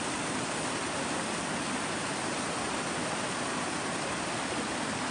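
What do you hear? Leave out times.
Spring water gushing out of a hillside and cascading over rocks in a small waterfall.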